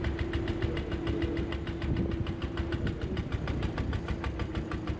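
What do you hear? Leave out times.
A 2001 Suzuki GS500F's air-cooled parallel-twin engine running at a steady idle through an aftermarket slip-on muffler.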